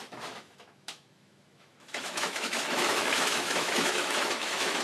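Brown kraft packing paper being pulled from a shipping box and crumpled, a dense crinkling rustle that starts about two seconds in and keeps going. Before it come a few light handling clicks and knocks.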